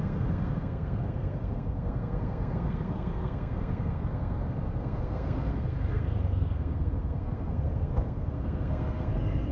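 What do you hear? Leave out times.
Steady wind and engine rumble of a motorcycle riding through traffic.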